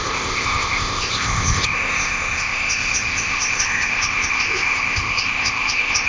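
Daikin inverter air conditioner outdoor unit running with its compressor under load: a low hum, joined about two seconds in by a steady high whine. Over it comes a run of short high chirps, about four a second.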